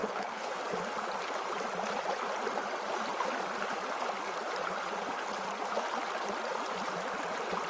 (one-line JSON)
{"title": "Polenz valley, near Hohnstein, Deutschland - river Polenz water flow", "date": "2018-09-20 11:35:00", "description": "Polenztal, river Polenz in its deep valley, sound of water flowing and gurgling\n(Sony PCM D50)", "latitude": "50.97", "longitude": "14.10", "altitude": "188", "timezone": "GMT+1"}